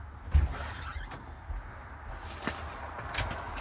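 A dull thump about half a second in, then a few sharp clicks near the end from a glass storm door's latch and handle as it is being opened.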